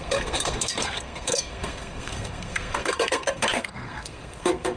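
A steel tin can knocked and shaken against the rim of a stainless steel pot to empty ravioli out of it: a run of metallic clinks and knocks, ending in a louder quick series of taps, about five a second.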